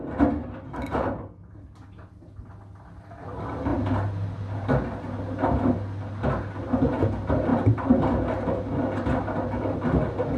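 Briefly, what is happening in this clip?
Siemens front-loading washing machine on a wool cycle.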